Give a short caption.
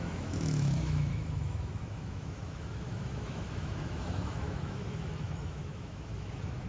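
Street traffic noise: a steady low rumble of cars and motorbikes going by.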